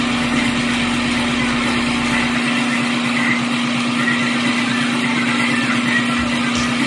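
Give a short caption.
Drill press boring through a UHMW plastic sheet.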